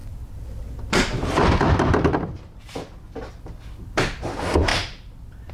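A Hobie Pro Angler kayak's skeg board and rudder dropping into their deployed positions as the cockpit pull handles are worked. There are two spells of clunking and knocking, each about a second long: the first about a second in, the second about four seconds in.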